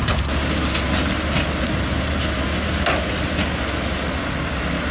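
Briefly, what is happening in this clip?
Diesel engines of heavy earthmoving machinery running.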